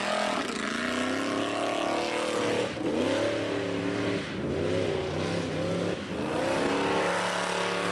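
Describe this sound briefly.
Off-road race buggy's engine running hard through a muddy dirt course, its pitch repeatedly rising and falling as it accelerates and lets off.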